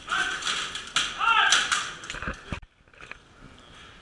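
Loud shouting during armoured sparring, with sharp impacts of weapons striking, the first about a second in and another a little later; low thuds follow, and the sound cuts off suddenly just before three seconds.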